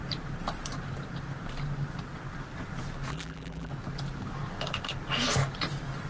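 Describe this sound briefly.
Close-miked eating of a fruit-shaped mousse dessert: scattered small mouth and chewing clicks.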